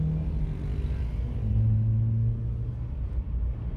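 Car engine revving, heard from inside a car's cabin: its pitch climbs briefly near the start, then a second steady rev is held for about a second in the middle.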